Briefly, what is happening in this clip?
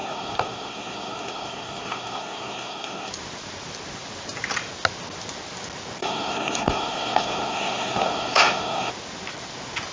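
Typing on a computer keyboard.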